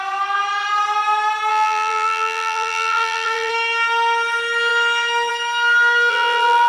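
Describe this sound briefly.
Air-raid siren winding up.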